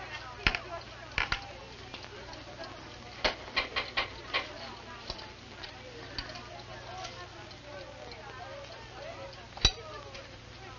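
A few scattered clicks and knocks from light footsteps and a small wind-up alarm clock being picked up and handled, with a short quick run of clicks about three seconds in and one louder click near the end. All of it sits over the faint steady hum of an old film soundtrack.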